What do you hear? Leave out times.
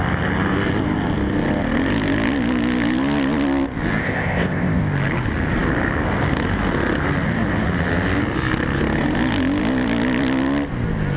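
Motocross bike engine at racing speed, revving up and dropping back over and over as the rider works the throttle and gears through the course.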